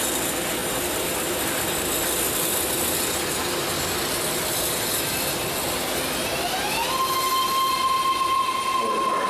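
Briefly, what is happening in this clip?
BART train pulling out of an underground station.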